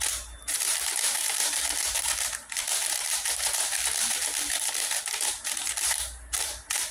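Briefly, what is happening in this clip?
Plastic layers of a VanDyke stickerless 3x3 speed cube clacking as they are turned. A few single turns come first.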